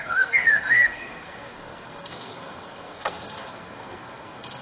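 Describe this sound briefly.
Chorister Robin-chat calling.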